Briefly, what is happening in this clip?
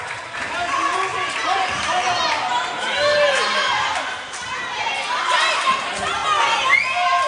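Basketball game in a gymnasium: a ball bouncing on the hardwood court among players' and spectators' shouts and chatter, with a few short high-pitched squeaks.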